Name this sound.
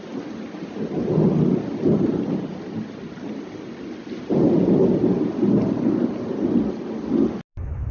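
thunder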